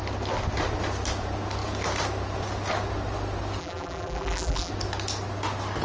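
Irregular light clicks and taps of a black plastic toy box being handled and shifted on a table, over a steady low hum.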